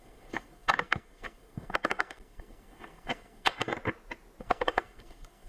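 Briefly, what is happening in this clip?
Irregular sharp clicks and knocks of skateboard hardware being handled: wheels with bearings slid onto the truck axles, nuts and parts set down, and the board moved about on a mat.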